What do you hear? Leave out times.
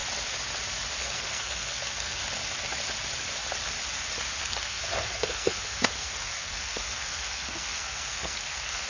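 Chicken thighs and green beans sizzling steadily on a hot flat-top griddle.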